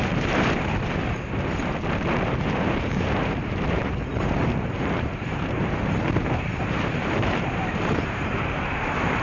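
Wind buffeting the microphone of a bike-mounted camera while cycling along a road: a loud, steady rushing noise that keeps wavering.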